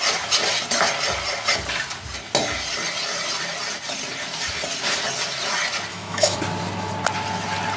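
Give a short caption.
Kitchen utensil stirring, scraping and clinking against cookware, with scattered sharp clicks.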